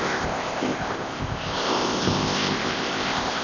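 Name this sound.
waves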